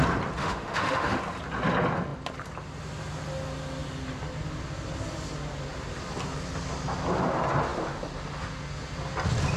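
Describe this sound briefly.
Cat 335 NG excavator working rock, its diesel engine running steadily under load, with several loud stretches of rough grinding and clattering as the bucket works the stone.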